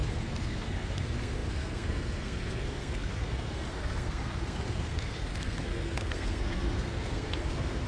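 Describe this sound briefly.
Steady rain falling, an even hiss with scattered individual drops ticking through it.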